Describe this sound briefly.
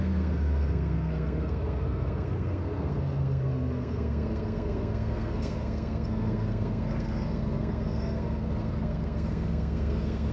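Detroit Diesel Series 50 turbodiesel of a 1999 New Flyer D40LF city bus heard from inside the bus.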